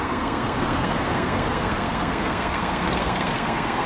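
Road traffic noise as a Mercedes-Benz Citaro single-deck bus approaches along the road, its engine and tyres growing a little louder near the end.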